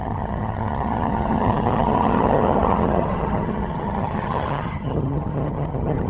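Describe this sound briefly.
Wind buffeting the microphone of a chest-mounted GoPro on a moving bicycle, with motor vehicles passing on the road.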